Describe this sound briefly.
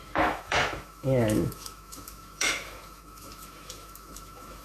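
Kitchen knife chopping garlic on a plastic cutting board.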